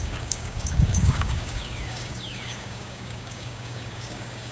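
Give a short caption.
Two dogs playing on grass: faint scuffling, soft paw thuds and clicks as they wrestle.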